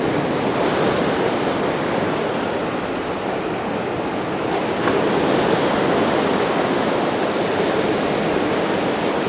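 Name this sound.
ocean surf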